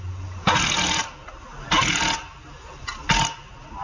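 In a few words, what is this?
ratchet wrench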